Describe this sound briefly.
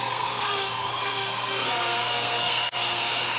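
A small handheld rotary tool with a thin cutting disc cutting through the wall of a copper box: a steady high-speed whine whose pitch shifts as the disc bites.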